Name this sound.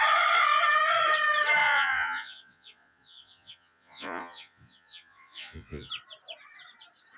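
rooster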